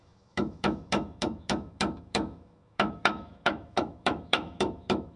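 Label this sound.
hammer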